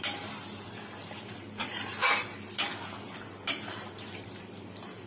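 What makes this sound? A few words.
spatula stirring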